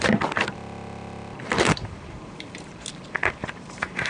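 Handling noise: plastic packaging crinkling in a few sharp bursts, the loudest just under two seconds in, then light clicks of plastic camera-mount parts being fitted together.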